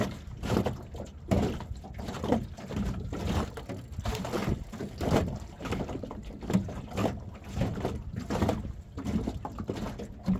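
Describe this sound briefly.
Wind buffeting the microphone and water slapping against a small boat's hull, in uneven gusts and knocks.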